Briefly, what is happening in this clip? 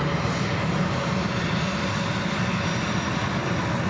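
Twin TF34 turbofan engines of an A-10 Thunderbolt II running at taxi power.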